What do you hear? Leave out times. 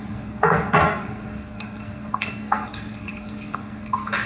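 A metal sieve and white ceramic bowls clinking and knocking while soaked bread is pressed through the sieve with a spatula, with water dripping into the bowl.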